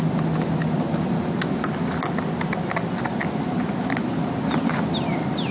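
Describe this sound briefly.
A calico cat rubbing, nuzzling and biting at a small plastic pot of fresh catnip, making faint scattered clicks and rustles.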